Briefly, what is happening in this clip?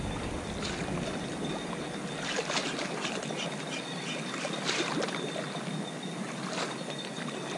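Gusty wind and choppy water lapping and slapping at the canal bank, with scattered sharp slaps.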